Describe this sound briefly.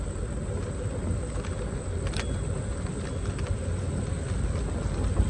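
Xiaomi Mi 1S electric scooter rolling over brick paving: a steady low rumble from the tyres running on the pavers, with a few sharp clicks and rattles from the scooter.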